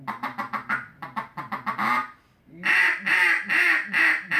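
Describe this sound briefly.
Custom double-reed red eucalyptus duck call blown in loud runs of quacks with short pauses between them.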